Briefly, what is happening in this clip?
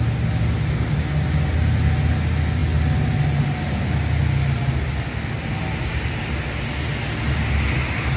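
Steady low rumble with a hiss over it: traffic running on a rain-soaked city road in a storm.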